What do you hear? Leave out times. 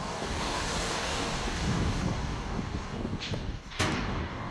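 Fireworks going off.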